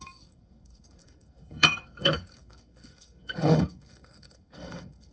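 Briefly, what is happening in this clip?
A spatula and a glass mixing bowl clinking against a small ceramic loaf pan as batter is scraped in and spread.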